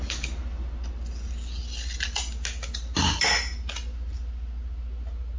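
Scissors snipping through a sheet of planner stickers: two sharp snips just past the middle, with a few light clicks of paper handling around them.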